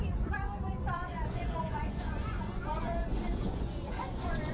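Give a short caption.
Steady low rumble of a moving open-sided tour wagon, with wind noise on the microphone, under people's voices talking in the background.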